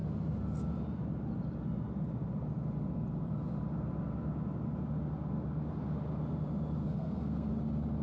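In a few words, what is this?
engine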